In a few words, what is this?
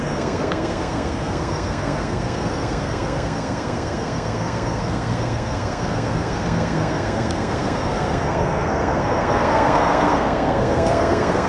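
traffic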